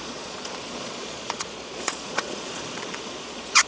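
Steady hiss of rain and nearby water with a few faint ticks, then a sharp crinkle of a plastic snack packet being handled near the end.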